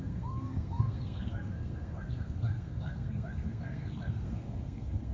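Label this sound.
animal call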